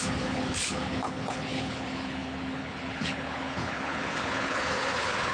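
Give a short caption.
A few quick swishes of a broom sweeping a doormat.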